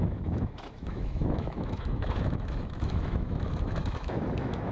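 Wind buffeting a mountain biker's action-camera microphone while the downhill bike runs fast over a dirt trail, with steady rattling and knocks from the bike over rough ground.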